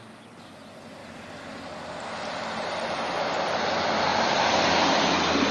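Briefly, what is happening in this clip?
A road vehicle passes close by on a wet road.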